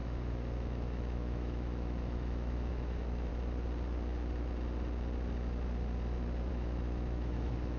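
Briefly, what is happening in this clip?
Steady low electrical hum with a constant hiss underneath, unchanging throughout.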